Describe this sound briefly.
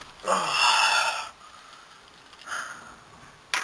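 Scattered small clicks and handling noises inside a car whose engine is not yet running.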